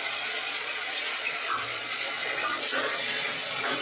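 Ginger-garlic paste sizzling in hot oil with fried whole spices in an aluminium pressure cooker, a steady hiss. A steel ladle scrapes and clinks against the pot a few times from about one and a half seconds in.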